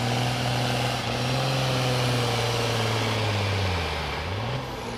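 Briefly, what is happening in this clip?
A John Deere farm tractor's diesel engine under full load, pulling a weight-transfer sled. It runs with a steady, heavy drone, rises slightly as the pull peaks.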